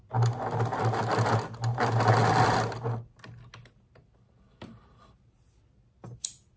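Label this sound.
sewing machine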